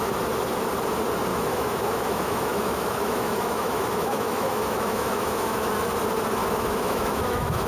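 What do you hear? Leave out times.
Carniolan honey bees buzzing around opened hives, a steady hum.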